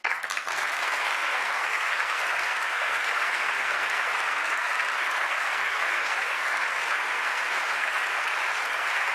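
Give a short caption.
A large audience applauding steadily.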